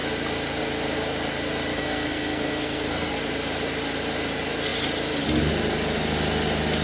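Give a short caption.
A drain-clearing machine's engine running steadily.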